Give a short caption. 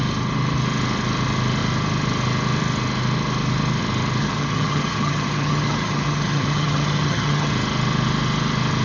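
Steady, unchanging drone of a running engine, a low hum with a fainter, higher steady whine above it.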